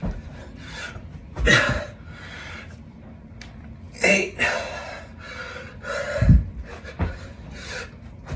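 A man panting hard through dumbbell burpees with curl and press, short breaths in and out about twice a second. Several dull thumps from the floor land among the breaths, the loudest about two-thirds of the way through.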